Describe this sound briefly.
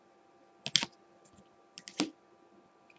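Rigid plastic toploaders holding trading cards being set down one by one on a wooden table.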